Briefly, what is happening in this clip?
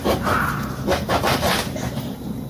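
A fish being handled on a wooden cutting board: two short runs of scrapes and taps against the board.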